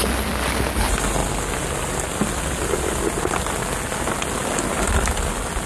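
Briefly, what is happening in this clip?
Water dripping and splashing lightly onto the pond surface, a steady patter with a few sharp small ticks scattered through it.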